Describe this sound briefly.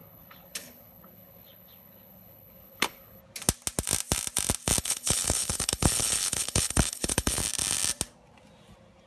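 Wire-feed welder arc crackling and spitting as it welds the scooter's cracked muffler pipe back together.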